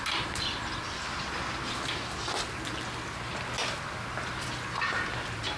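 Crossbred dairy cows' hooves knocking on wet grooved concrete as the cows walk, a handful of sharp, irregular knocks over a steady low hum.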